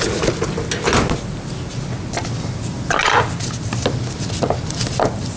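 A few separate knocks and clatters of kitchen work, the loudest about three seconds in, with a knife cutting lettuce on a wooden cutting board in a handful of single strokes rather than a steady chopping rhythm.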